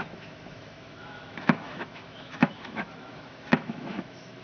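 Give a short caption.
Kitchen knife chopping garlic cloves on a plastic cutting board: about ten sharp knocks of the blade hitting the board, unevenly spaced.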